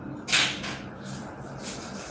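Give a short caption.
Kitchen food-preparation clatter.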